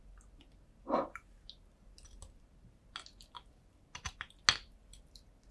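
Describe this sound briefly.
Metal spoon scraping and clicking against the inside of roasted beef marrow bones as the soft marrow is scooped out, with many light clicks and a few louder strokes.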